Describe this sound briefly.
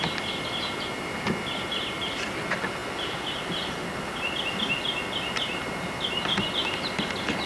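Small birds chirping in repeated quick clusters of short notes, over a steady hiss, with a few faint sharp clicks scattered through.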